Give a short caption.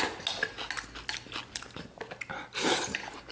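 Close-up eating sounds: chewing, with bursts of slurping as rice soaked in eggplant broth is shovelled from a stainless steel bowl with wooden chopsticks, several times over.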